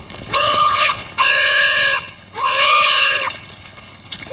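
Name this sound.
goat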